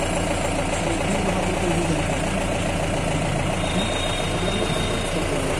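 A car engine idling steadily, with a low, even hum.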